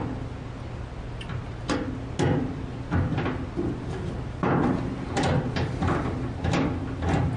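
Screwdriver and hands working the power-cord terminal block on the metal back panel of a Maytag electric dryer: scattered clicks and knocks as the terminal screws are turned and the wires handled, the sharpest about two and a half and nearly four and a half seconds in.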